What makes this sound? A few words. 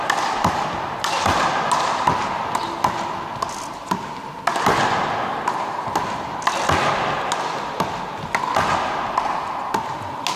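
handball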